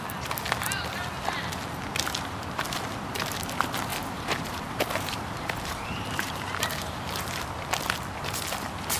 Woodland Park, Seattle WA
Part two of soundwalk in Woodland Park for World Listening Day in Seattle Washington.